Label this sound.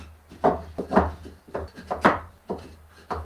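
wooden boards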